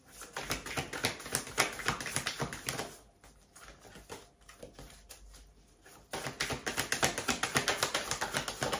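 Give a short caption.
A tarot deck being shuffled by hand.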